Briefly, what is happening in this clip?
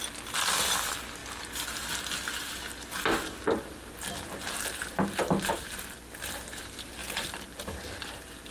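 Butter, sugar, honey and cream simmering into caramel in a saucepan, a faint steady hiss with a silicone spatula scraping and tapping the pan.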